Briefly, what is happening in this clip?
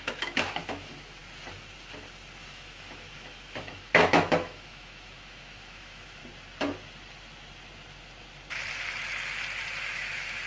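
Spiced moringa drumstick pieces sizzling in a metal frying pan while a spatula stirs them, scraping and knocking against the pan many times at irregular intervals.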